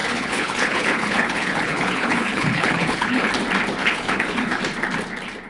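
Audience applauding, fading away near the end.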